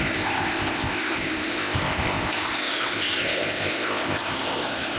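Gym ambience during a basketball game: players' running footsteps and a few brief sneaker squeaks over a steady hum.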